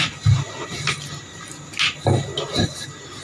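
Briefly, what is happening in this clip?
Wooden rolling pin rolling out poori dough on a rolling board, with about seven light, irregular knocks and taps as the pin and the dough are set down and turned on the board.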